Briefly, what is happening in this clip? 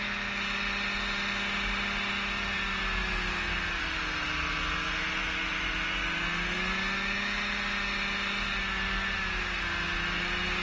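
Rotax engine and propeller of a powered parachute droning in flight at steady power.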